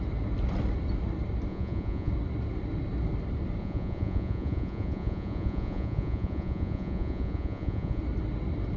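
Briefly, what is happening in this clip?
Cabin noise inside a Boeing 767-300ER taxiing: a steady low rumble from the engines and rolling wheels, with a faint high engine whine running under it.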